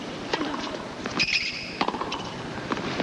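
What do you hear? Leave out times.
Tennis ball struck back and forth by rackets in a rally, sharp hits at irregular intervals over steady crowd noise.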